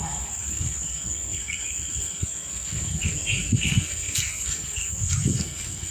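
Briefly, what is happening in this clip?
Insects drone in one steady high pitch throughout.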